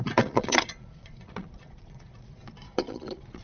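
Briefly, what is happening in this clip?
Metal clinks, rattles and scrapes of a T-handle tap wrench and screw extractor (easy-out) being fitted and turned in a snapped stainless steel bolt. They come in short clusters.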